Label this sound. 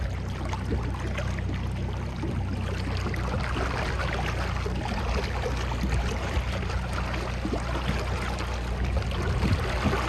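water splashing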